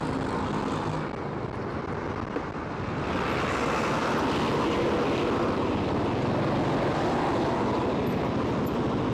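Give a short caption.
Motorcycle running on the road: a steady engine with road noise.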